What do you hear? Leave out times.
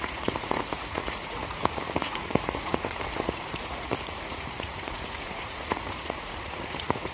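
Rain falling steadily.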